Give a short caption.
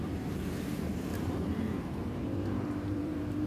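Steady rumble of road traffic.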